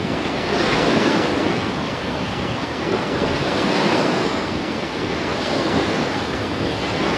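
Sea surf washing onto a sandy beach, each wave swelling and falling away every two seconds or so, with wind.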